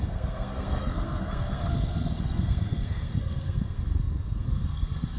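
Suzuki Jimny 4x4's engine revving hard as the vehicle slides and spins on snow; the revs climb and then drop off about halfway through.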